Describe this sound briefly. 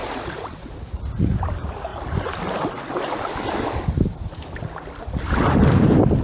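Small waves washing in on a sandy shore, with wind rumbling on the microphone.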